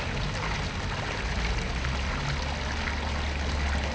Fontaine Honfleur
Fontaine intermédiaire entre les deux deux lavoirs Saint Léonard à Honfleur (Calvados)